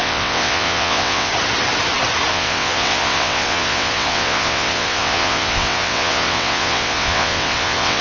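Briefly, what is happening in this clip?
Light rain falling steadily as an even patter.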